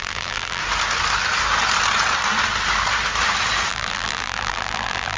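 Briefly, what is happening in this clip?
Many Plarail battery-powered toy trains running together on plastic track: a steady rattle of small motors and wheels on the rails, with scattered clicks.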